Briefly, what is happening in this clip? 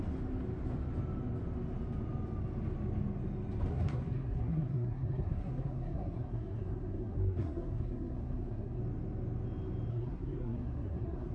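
Ride noise inside a city bus underway.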